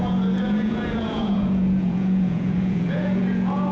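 Chevrolet Silverado heavy-duty diesel pickup under full load pulling a weighted sled, its engine held at high revs in a loud, steady drone that wavers slightly in pitch as it digs in. A public-address announcer talks over it near the end.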